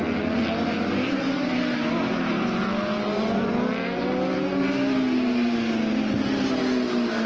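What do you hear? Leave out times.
Several superbike racing motorcycle engines at high revs as a pack passes through a corner, many engine notes overlapping, each pitch rising and falling.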